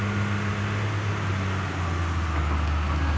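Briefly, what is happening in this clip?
Diesel engine of a hydraulic excavator running under load as it digs and dumps soil, its note shifting as the machine works.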